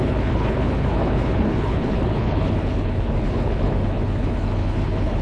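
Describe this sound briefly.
Single-engine light aircraft's piston engine and propeller running steadily, heard from inside the cockpit as a loud, even drone with rushing air noise over it.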